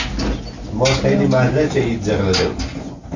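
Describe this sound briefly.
Indistinct talking in a small room, broken by a few sharp knocks.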